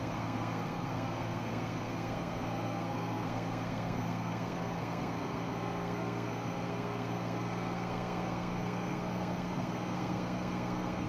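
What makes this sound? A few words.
truck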